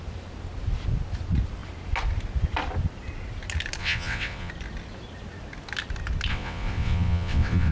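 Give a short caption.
Aerosol spray paint can (Rust-Oleum 2X) hissing in short bursts.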